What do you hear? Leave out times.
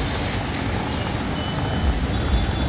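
Outdoor city ambience: a steady wash of distant road traffic with an uneven low rumble.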